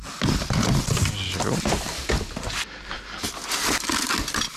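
Cardboard and packing paper rustling and crinkling, with scattered knocks as plastic supplement tubs are handled in a box. Near the end a taped cardboard carton is worked open.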